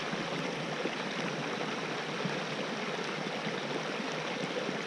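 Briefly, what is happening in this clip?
Steady hiss of rain and running water from a small woodland stream.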